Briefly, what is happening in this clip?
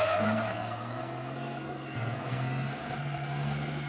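1100 hp MAN racing semi truck's engine revving hard and dropping back again and again as it is driven in drifts. Tyres squeal and hiss in spells.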